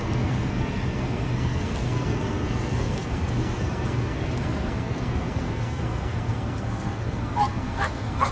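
A dog gives four short, high yips in quick succession near the end, over a steady low rumble.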